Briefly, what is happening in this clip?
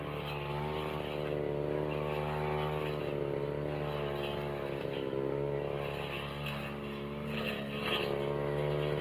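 Backpack brush cutter engine running hard as its steel blade cuts through grass mixed with woody stems and roots. The engine note sags and recovers several times as the blade bites into the growth.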